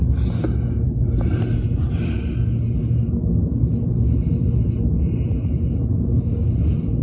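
Soft breathing and phone-handling noise close to the microphone inside a car cabin, over a low steady rumble. There are a few small clicks early on. From about halfway come short hissy breaths roughly once a second.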